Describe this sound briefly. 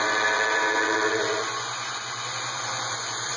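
Taig CNC mill with a three-flute carbide end mill cutting aluminium.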